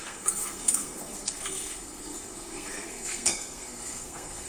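Metal spoon clinking sharply and irregularly against steel vessels, about eight clinks, as sugar is scooped from a small steel bowl and tipped into a steel saucepan.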